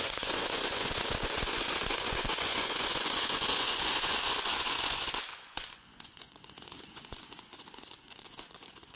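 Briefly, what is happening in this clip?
Ground firework fountain burning.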